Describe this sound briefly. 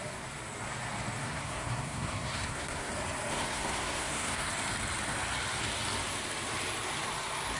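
Model railway trains running on the layout: the small electric locomotive motors whir and the wheels run on the rails, in a steady noisy hum that swells and fades a few times as trains pass.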